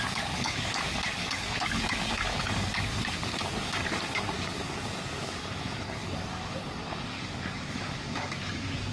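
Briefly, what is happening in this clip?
A lentil-stuffed luchi (dal puri) deep-frying in hot oil in an aluminium karahi.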